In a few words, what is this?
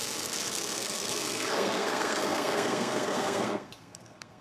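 cutting torch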